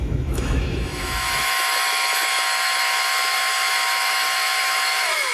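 Small metal lathe's motor and spindle running with a faint, steady whine, which drops in pitch near the end as the spindle slows.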